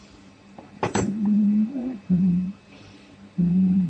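A sharp metal clank about a second in, then a person humming a few short low notes, the pitch stepping between them.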